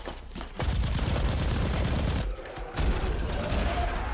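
Rapid automatic gunfire, in two long bursts with a short break about two seconds in.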